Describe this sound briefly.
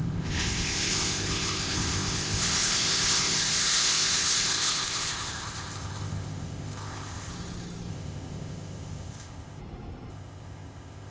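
Automatic car wash machine heard from inside the car: water spray hisses against the body and glass over a steady motor hum.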